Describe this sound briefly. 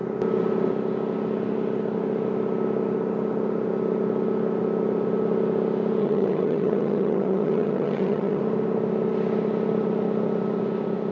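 Diesel engine of a pilot launch running at speed, a steady hum with a constant high whine.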